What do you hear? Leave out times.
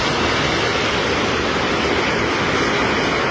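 A steady rushing of storm wind on the microphone, blended with the low rumble of a twin-engine airliner's jet engines as it begins its takeoff roll on a wet runway.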